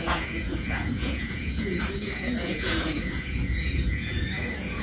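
Crickets chirping in a steady, even pulse of about five chirps a second, over a low background hum.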